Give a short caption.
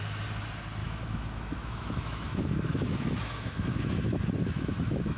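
Tata Sumo passenger jeep driving, heard from inside the cabin: steady engine and road noise with a low hum.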